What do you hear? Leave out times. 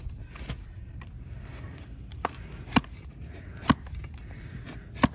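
A large flat farrier's blade paring a donkey's hoof, making sharp, short cracks as it cuts through the hoof horn.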